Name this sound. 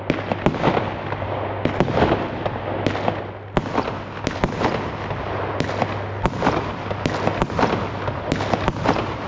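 firework battery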